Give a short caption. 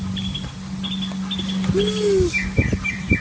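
Small birds chirping over and over in the background, over a steady low hum.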